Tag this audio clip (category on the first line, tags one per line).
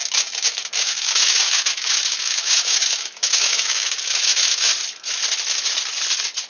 Sound effects > Objects / House appliances
food
crinkle
almuminum
kitchen
foil
handling
prep
metal